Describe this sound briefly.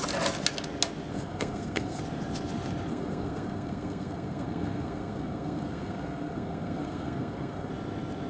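Kitchen handling noise.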